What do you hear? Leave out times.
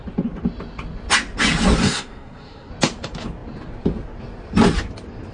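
Hercules 20V cordless drill run in short bursts against wooden wall studs, working screws in the framing, with sharp clicks and knocks that come singly and in fast clusters.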